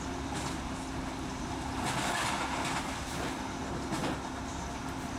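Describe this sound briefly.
Train running along the track, heard from aboard: a steady rumble of wheels on rail with a low hum, and a few sharp clicks now and then.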